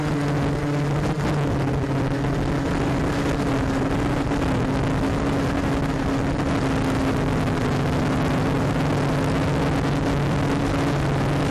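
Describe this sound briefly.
FPV aircraft's electric motors and propellers running steadily in flight, heard up close through the onboard camera's microphone with air rushing past.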